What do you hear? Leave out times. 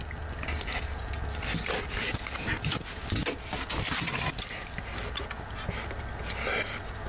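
Fast-forwarded bench-work sounds from soldering wires onto an amplifier's power-supply board: irregular short clicks and knocks from tools and handling, coming quickly one after another.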